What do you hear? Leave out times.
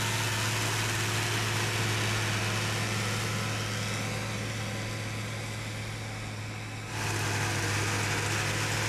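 Massey Ferguson 399's six-cylinder Perkins diesel running steadily under load as the tractor pulls a two-furrow plough. The engine note jumps abruptly to a new pitch a few times.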